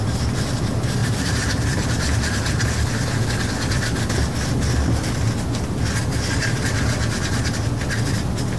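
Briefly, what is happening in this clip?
Stir stick scraping and rubbing around the sides and bottom of a small cup of mixing resin.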